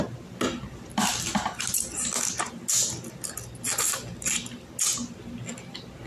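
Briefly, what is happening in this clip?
Close-up eating sounds: chewing and wet mouth smacks, with crisp clicks and crackles as a cooked shrimp is pulled apart and peeled by hand. The sounds come in irregular clusters with quieter gaps between.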